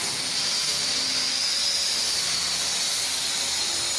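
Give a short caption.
A machine's steady high-pitched whine over a continuous hiss.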